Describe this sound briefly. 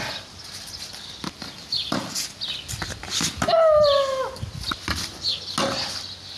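Tennis ball struck by a racket and bouncing on stone paving, a series of sharp knocks.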